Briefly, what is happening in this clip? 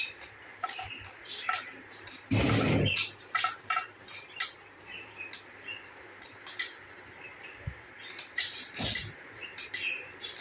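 Glass marbles clicking and clinking against each other and the plastic chutes as they are set down one at a time and roll up into a queue, in irregular sharp ticks.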